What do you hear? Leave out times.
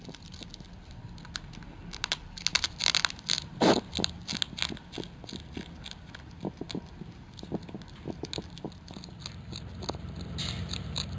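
European hedgehog chewing dry cat-food kibble.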